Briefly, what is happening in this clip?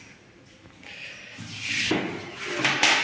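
Plastic spice box being opened.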